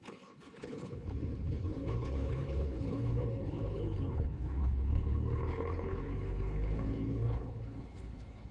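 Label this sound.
car engine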